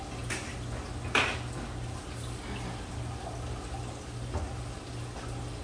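Food frying in a skillet on a gas stove, a faint steady sizzle over a low hum. A few brief sharp clatters come through, the loudest about a second in.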